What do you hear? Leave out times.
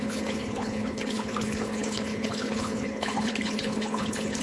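Water swirling and draining in a whirlpool vortex, with a steady hum from the machine that drives it and scattered small splashes and clicks.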